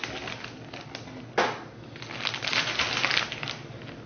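Clear plastic zip-top bag crinkling as it is handled, in irregular crackles: one sharp crackle about one and a half seconds in, then a denser run of crinkling until near the end.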